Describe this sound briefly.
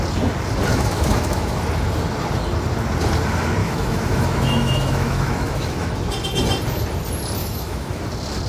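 Diesel bus under way, heard from inside the cabin: the engine runs with steady road and tyre noise, rising and falling a little in level.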